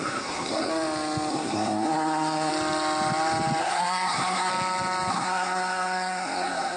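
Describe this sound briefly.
Motor and propeller of a foam RC aircraft whining in flight.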